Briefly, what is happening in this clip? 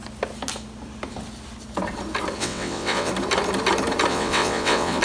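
Janome sewing machine running a basting stitch along a zipper.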